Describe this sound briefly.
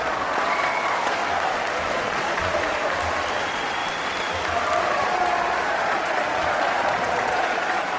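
Large audience applauding steadily, with scattered cheering voices over the clapping.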